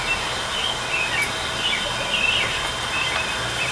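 Small birds chirping repeatedly in the background, short high chirps two or three a second, over a faint low hum that fades out early and returns near the end.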